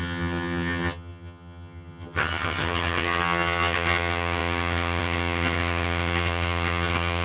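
Subaru Outback's boxer engine cranking for about a second and catching a little under two and a half seconds in, then settling into a steady idle as its revs ease down. It starts cleanly after days of sitting: the battery, kept topped up by a solar trickle charger, has held its charge.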